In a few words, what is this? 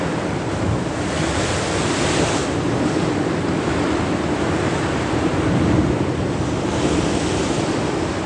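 ocean waves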